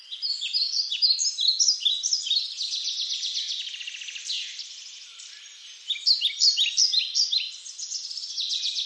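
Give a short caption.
Songbirds singing.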